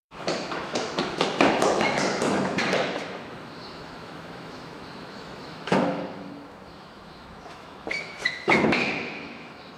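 Hands pounding and slapping on a large glass wall mirror: a rapid flurry of thuds about half a second in, one hard thud a few seconds later, and another short flurry near the end.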